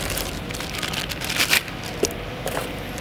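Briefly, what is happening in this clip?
Plastic bags crinkling and rustling in irregular bursts as pistons with connecting rods are unwrapped by hand from a cardboard box.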